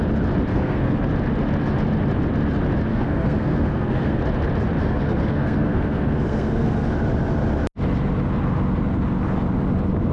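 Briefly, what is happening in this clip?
Motorcycle riding at highway speed: the Honda VFR1200X's V4 engine running steadily, under the rush of wind.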